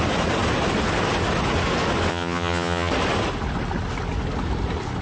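Small boat under way on a reservoir: a steady low motor rumble under a loud rush of wind and water, which drops off sharply a little past halfway while the rumble goes on.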